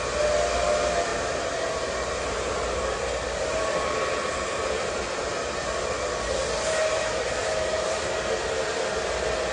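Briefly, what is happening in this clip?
Hand-held hair dryer blowing steadily: a rush of air over a held whine that wavers slightly in pitch now and then.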